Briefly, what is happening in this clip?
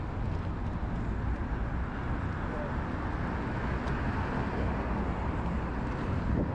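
City street traffic noise with a steady low rumble of wind on the microphone.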